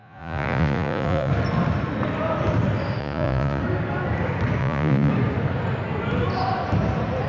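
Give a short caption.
Basketball game in a large gym hall: a ball bouncing on a wooden court among players' and spectators' voices, all echoing in the hall.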